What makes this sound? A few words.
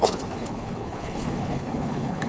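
vehicle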